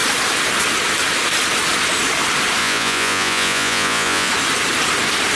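Steady, even rushing noise of the woodland background, with a few faint light rustles about a second in.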